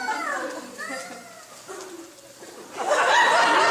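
A voice sings a few sliding notes that fade out. About three seconds in, audience laughter breaks out and keeps going.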